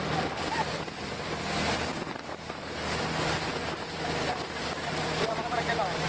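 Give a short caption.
Passenger boat's engine running steadily under wind buffeting and rushing water on the open deck.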